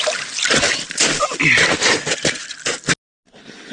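Water splashing and dripping in an ice-fishing hole as a lake trout is let back in, a run of irregular wet splashes and drips that stops abruptly about three seconds in.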